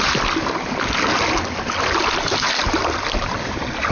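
Legs in waders wading through shallow water, sloshing and splashing irregularly with each step.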